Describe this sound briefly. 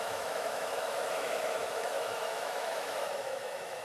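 BaByliss Pro Silence 2200W AC-motor hair dryer running steadily: a rush of air over a steady hum.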